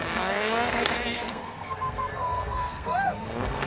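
Drift car's engine revving, rising in pitch as it slides, then a long wavering tire squeal through the middle and a short rising-and-falling squeal about three seconds in.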